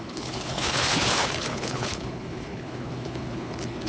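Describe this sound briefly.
Thin plastic poly mailer bag crinkling and rustling as hands dig into it and pull items out. It comes in two bouts.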